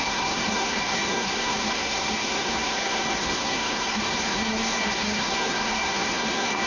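Steady background hiss with a few faint steady tones in it, with no speech or distinct events; it cuts off abruptly to silence near the end.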